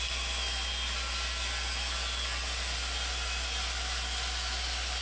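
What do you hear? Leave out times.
Bandsaw running with a steady whir and low hum while its blade resaws a burl slab, held between two boards and fed freehand.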